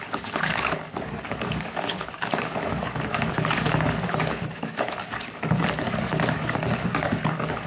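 Plastic hand whisk beating a thin, runny cake batter in a plastic bowl: continuous quick sloshing and splashing with frequent small clicks.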